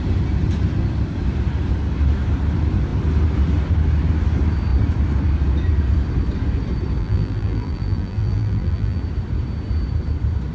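Intermodal freight train's cars, loaded with truck trailers, rolling past on the rails: a steady low rumble that eases slightly in the last few seconds as the end of the train goes by.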